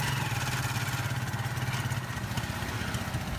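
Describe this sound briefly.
A vehicle engine running steadily at low revs, a low even hum heard from on board in slow traffic, with street traffic noise around it.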